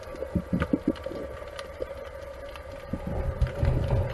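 Muffled underwater noise picked up by a diver's camera: low rumbling water movement that swells near the end, with a few soft knocks about a second in and a steady hum underneath.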